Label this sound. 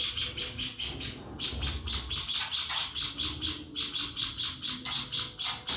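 munia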